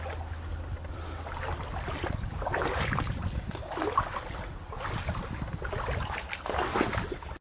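Footsteps and the rustle of leafy undergrowth brushing past, with low wind rumble on the microphone.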